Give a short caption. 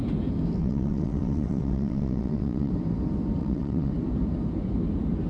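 Steady low rumble of an airliner's engines and airflow, heard from inside the cabin.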